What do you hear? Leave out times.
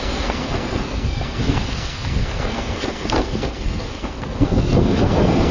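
Mountain bike riding fast down a dirt forest trail: wind buffeting the microphone over the rumble of knobby tyres on dirt, with scattered knocks and rattles from the bike over rough ground.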